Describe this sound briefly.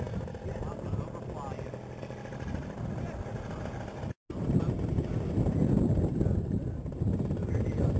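Paramotor engine running, a rough, steady mechanical drone under a powered paraglider wing.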